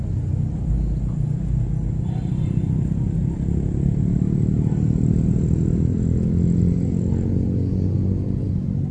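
Low engine rumble of a passing motor vehicle, swelling in the middle and easing off near the end. A thin steady high-pitched tone runs alongside and stops about three quarters of the way through.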